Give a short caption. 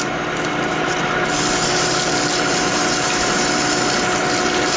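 Hand sanding of an O1 tool-steel bar spinning in a metal lathe.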